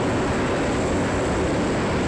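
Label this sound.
jet engine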